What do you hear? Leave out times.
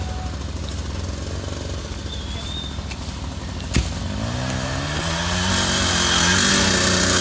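Small two-stroke dirt bike riding close past, its engine fading as it moves away, running faintly in the distance.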